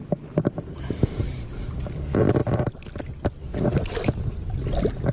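Common carp splashing and thrashing in shallow water at the bank as it is grabbed by hand, in irregular splashes with two heavier bursts midway and near the end. Low wind rumble on the microphone underneath.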